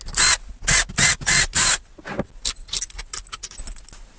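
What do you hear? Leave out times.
Metal clicks and clinks of a hand tool working the clutch-cover bolts on a small 50cc pit bike engine.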